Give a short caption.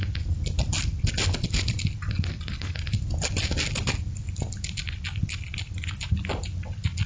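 Dwarf hamster chewing and nibbling a piece of apple close to the microphone: many quick, small wet crunches and clicks in irregular runs, over a low steady rumble.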